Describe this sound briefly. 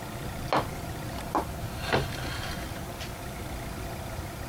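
Handling noise close to the microphone: three sharp clicks.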